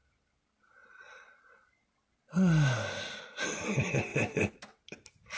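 A loud sighing exhale, its voice falling in pitch, about two and a half seconds in, then a quick run of short breathy huffs and one more short exhale near the end.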